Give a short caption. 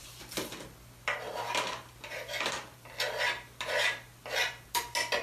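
Knife blade scraping chopped garlic across and off a wooden cutting board into a plastic container: a series of short rasping strokes with a few light clicks.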